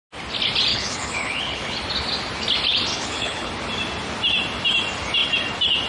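Birds chirping over a faint, steady outdoor hiss. From about the middle on, a run of short chirps repeats roughly twice a second.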